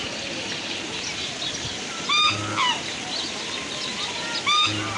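Waterfowl honking twice, about two and a half seconds apart, each call a short held note followed by a falling one, with small birds chirping faintly throughout.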